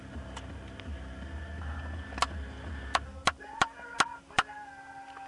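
A run of about seven sharp clicks or taps at uneven intervals through the second half, over a low steady rumble that stops around the middle.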